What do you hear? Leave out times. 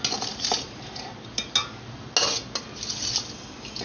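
Irregular clinks, knocks and scrapes of a steel dish against a metal cooking pot as par-boiled rice is tipped out and spread in it for a biryani layer, a few strikes ringing briefly.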